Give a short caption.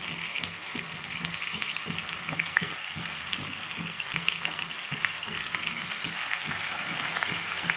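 Hot oil and ghee sizzling and crackling as wet, yogurt-marinated chicken is added to the pan, growing a little louder as more goes in, with a few sharp clicks of the utensil against the pan.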